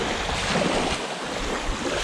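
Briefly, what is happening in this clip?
Seawater washing and lapping in repeated surges, with wind buffeting the microphone.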